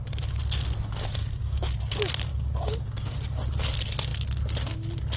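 Flat beach pebbles clinking and crunching underfoot as people walk over them, loose stones clattering against each other in a quick, irregular run of clicks.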